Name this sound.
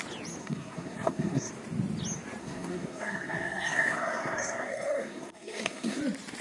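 rooster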